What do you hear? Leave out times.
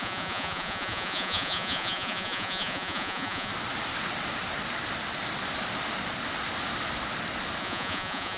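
River water rushing steadily over a weir and through the shallow rapids below it, a constant even rush.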